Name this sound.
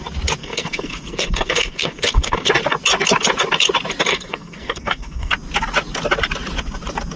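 ratchet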